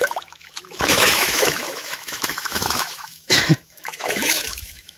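Water splashing in the shallows as a just-caught fish is let go and kicks away, in several uneven bursts, the loudest about a second in.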